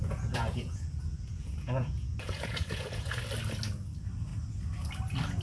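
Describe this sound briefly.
Water splashing and pouring into a plastic basin in several separate bursts, over a steady low hum.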